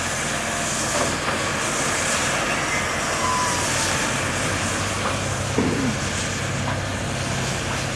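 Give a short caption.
A demolition excavator's engine runs steadily while its jaws tear at the building, with crashing and scraping of falling debris and metal.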